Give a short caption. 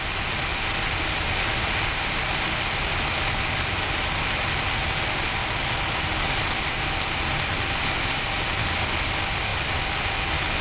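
Torrential rain and tyre noise on a flooded road, heard from inside a moving vehicle as a steady noise with the engine running underneath.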